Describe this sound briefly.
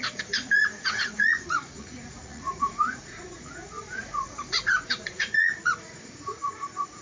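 Cockatiel whistling.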